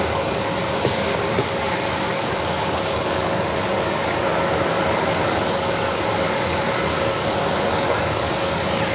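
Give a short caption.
Bosch BGS21X320 bagless canister vacuum cleaner running steadily, a constant rush of suction with a steady whine, as its wand vacuums scattered flowers off a hard floor.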